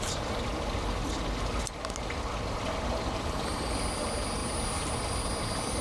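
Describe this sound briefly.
Steady rushing noise like running water.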